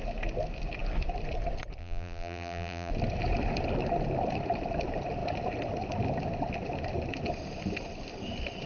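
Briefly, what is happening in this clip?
Scuba diver breathing through a regulator underwater.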